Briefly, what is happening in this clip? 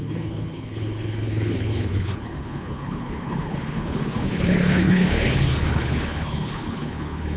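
Motorbike engines running.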